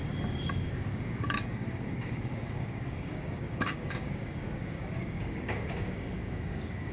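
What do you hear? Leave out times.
Iron tyre levers clinking against a steel wheel rim while a car tyre's bead is being pried off the rim: a few sharp metallic clinks.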